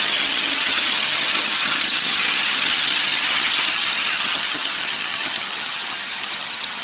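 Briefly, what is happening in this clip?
N gauge model train running along the layout's track, heard from a camera car riding the rails: a steady rolling hiss full of fine rapid wheel clicks.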